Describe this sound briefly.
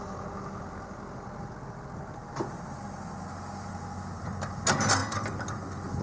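Komatsu PC128UU-1E excavator's S4D102E four-cylinder diesel engine running steadily at idle, with a few sharp knocks over the top.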